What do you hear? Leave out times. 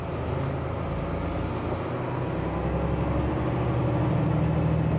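A loaded semi-truck's diesel engine running while driving.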